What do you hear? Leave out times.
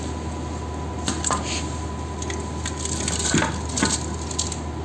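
A few light knocks and clinks as scrap electric-motor stators (steel cores with copper windings) are handled and shifted in a pile, over a faint steady hum.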